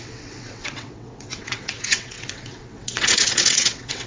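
Thin plastic bag crinkling as polyhedral dice are worked into it by hand, with scattered light clicks; the rustle is loudest for about a second past the middle.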